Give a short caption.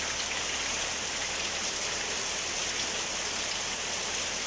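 Steady monsoon rain falling on leaves and the ground: an even, unbroken hiss that holds at one level throughout.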